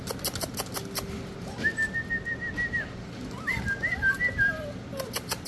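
Dachshund puppies whining: a high, slightly wavering whine held for about a second, then several overlapping high whimpers that slide up and down. Quick runs of sharp clicks near the start and near the end.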